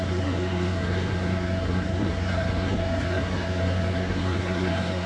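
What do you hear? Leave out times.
A steady mechanical hum with a constant whine above it, unchanging throughout.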